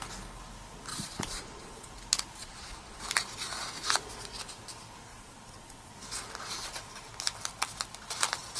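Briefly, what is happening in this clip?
Origami paper being folded and creased by hand: faint, scattered crinkles and crackles of the paper.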